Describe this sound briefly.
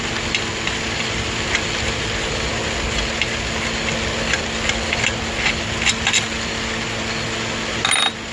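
Scattered sharp metal clinks and taps of hand tools on metal while an alternator is being removed from a truck, over a steady low hum.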